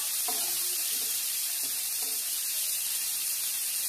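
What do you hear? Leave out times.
Sliced onions sizzling in hot oil in a non-stick kadai, stirred with a wooden spatula that scrapes and knocks against the pan every so often. The frying hiss is steady.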